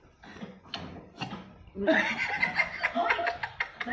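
People laughing: quiet at first, then breaking out loudly about halfway through.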